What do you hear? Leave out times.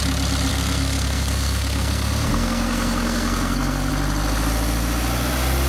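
Bobcat S185 skid steer's diesel engine idling steadily.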